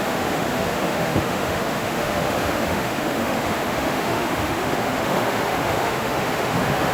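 Fast-flowing muddy floodwater rushing past in a steady, unbroken torrent.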